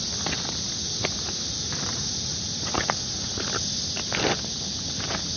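Irregular crunching steps on loose river stones over a steady high-pitched hiss of insects.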